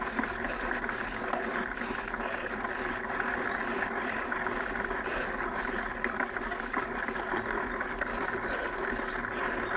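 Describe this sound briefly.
Mountain bike riding along a dirt trail: steady rolling noise from the tyres and drivetrain, with a scattered handful of sharp knocks from bumps.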